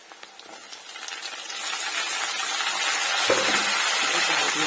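Chopped tomatoes hitting hot oil in a kadhai with fried onion, cumin, chillies and curry leaves, and sizzling. The sizzle builds over the first two seconds and then holds steady and loud.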